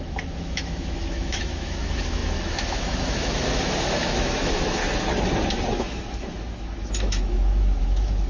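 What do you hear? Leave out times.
Steady low rumble of an idling truck engine heard inside the cab, with light clicks of a spoon and chopsticks on a stainless steel bowl.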